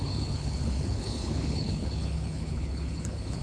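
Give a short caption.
Airliner cabin noise: a steady, loud low rumble of jet engines and airflow, with a thin constant high whine over it.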